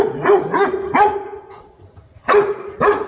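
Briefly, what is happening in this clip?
German shepherd dog barking in runs of several quick, fairly high-pitched barks.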